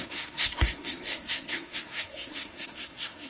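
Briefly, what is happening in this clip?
Chip brush loaded with glaze scrubbing back and forth on a raw wooden board.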